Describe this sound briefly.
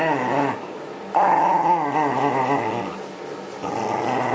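Shiba Inu growling at a reaching hand in four long bouts with short breaks between them. The growl's pitch wavers up and down within each bout.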